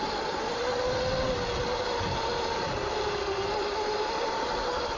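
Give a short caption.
Stock Sur-Ron X electric dirt bike riding under power: a steady electric motor and drive whine that drifts up and down in pitch with speed, over a broad rush of noise.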